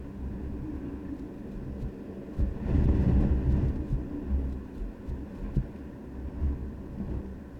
wind tumbling in the air vent. the dust filter detached itself from the grating and is flapping back and forth.